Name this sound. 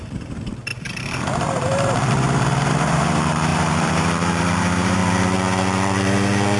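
paramotor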